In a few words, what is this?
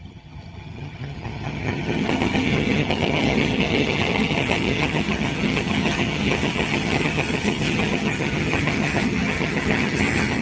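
freight train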